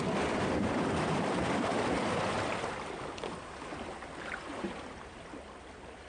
南濱公園, Hualien City - Rocks and waves
sound of the waves
Zoom H2n MS+XY
29 August, ~06:00